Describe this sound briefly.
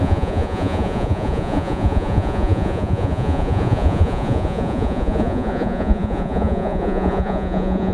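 Audi R8 LMS GT3 race car's V10 engine running hard on a hot lap.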